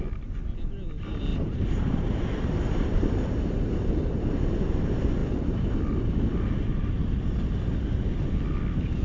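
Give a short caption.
Airflow buffeting a pole-mounted action camera's microphone during a tandem paraglider flight, a loud, steady, low rumbling wind noise.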